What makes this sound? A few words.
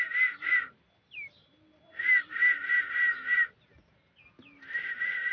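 bird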